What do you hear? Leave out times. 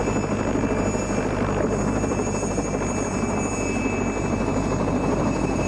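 Small helicopter running on the ground with its rotor turning: steady engine and rotor noise with high, steady whines.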